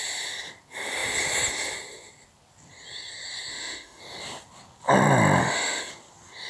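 Breathing close to the microphone: a series of noisy breaths about a second long each, with a short low voiced groan just before five seconds in.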